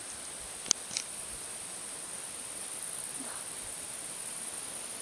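Steady high-pitched buzzing of insects in the summer meadow grass, with two sharp clicks a little after half a second in.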